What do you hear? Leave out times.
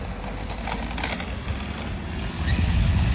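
Hoverboard hub-motor wheels of an RC chassis rolling over rough asphalt.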